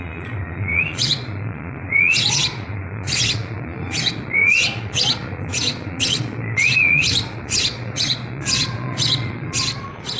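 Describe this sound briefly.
Sparrow chick begging with its beak open.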